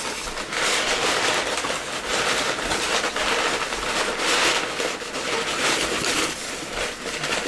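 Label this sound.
packing material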